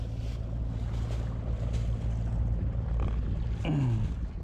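Wind buffeting the microphone over a steady low hum. About four seconds in, a man makes a brief falling vocal sound.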